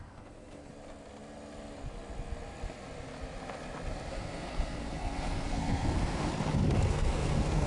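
Small quad ATV engine running as the quad is ridden over dirt. It grows louder over the last few seconds as it comes up close.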